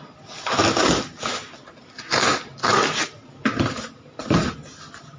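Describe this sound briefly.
A cardboard shipping box being cut and torn open by hand with scissors.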